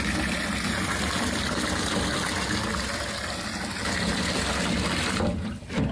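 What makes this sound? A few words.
livewell water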